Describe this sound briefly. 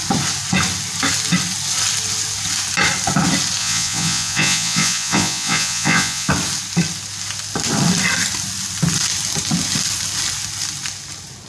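Beaten egg and potato fries sizzling in oil in a non-stick frying pan, with a steady hiss, while a metal spatula stirs and scrapes them, giving frequent sharp clicks and taps against the pan.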